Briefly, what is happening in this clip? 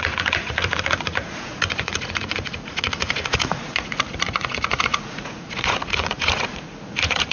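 Typing on a Gray Studio Space65 R1 mechanical keyboard with stock Gateron Silent Ink switches, a carbon fiber plate and GMK keycaps: a steady stream of quiet, muted keystrokes.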